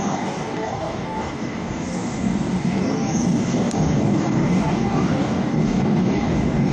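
Three-car Kaohsiung MRT orange-line metro train running into an underground station behind platform screen doors. Its running rumble grows louder about two and a half seconds in, with one short, sharp high-pitched sound about four seconds in.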